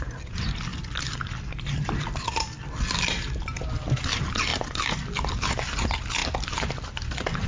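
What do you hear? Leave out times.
Two dogs biting and chewing raw cabbage leaves held out by hand.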